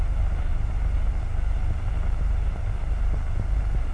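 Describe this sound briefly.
Ferguson tractor engine running steadily under load while ploughing, a continuous low rumble with no change in pace.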